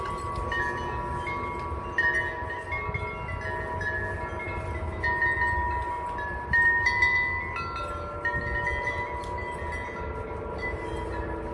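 Wind chimes ringing on and off, several clear tones at different pitches overlapping and dying away, over a low rumble.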